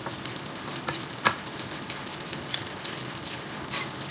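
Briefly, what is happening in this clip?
Plastic spatula stirring rice into diced meat and vegetables in a nonstick wok: irregular clicks and taps of the spatula against the pan over a steady frying sizzle.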